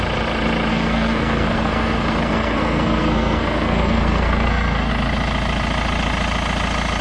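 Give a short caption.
BMW M47 two-litre four-cylinder diesel engine of an E60 520d idling steadily.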